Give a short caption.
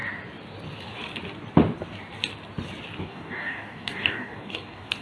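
Hands squishing and slapping a thick urad dal flour batter in a stainless steel bowl: irregular wet smacks and knocks as the batter is beaten and pressed against the bowl.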